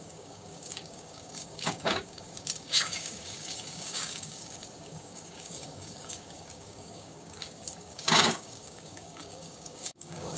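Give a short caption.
T-bone steak searing in a stainless steel frying pan: a faint, steady sizzle with scattered pops and crackles of spitting fat, and a few louder clicks.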